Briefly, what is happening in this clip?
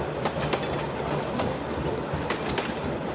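Narrow-gauge forest railway train running, heard from aboard: a steady rumble of wheels on the track with frequent sharp clicks as the wheels cross rail joints.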